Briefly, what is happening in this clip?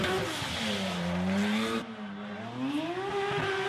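Drift cars sliding through corners.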